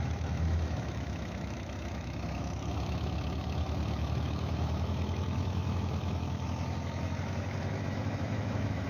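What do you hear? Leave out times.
Massey Ferguson 240 tractor's three-cylinder diesel running steadily under load, turning a wheat thresher through its PTO shaft.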